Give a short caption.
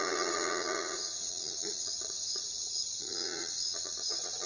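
Crickets chirping in a steady, evenly repeating pulse over a soft hiss of night ambience.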